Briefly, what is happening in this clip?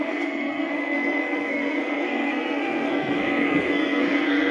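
LGB G-scale model of a Rhaetian Railway electric locomotive running toward the microphone on brass garden track: a steady motor whine and hum growing louder.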